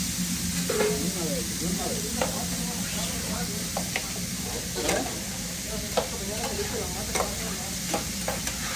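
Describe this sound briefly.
Strips of steak sizzling on a hot flat-top griddle, a steady hiss.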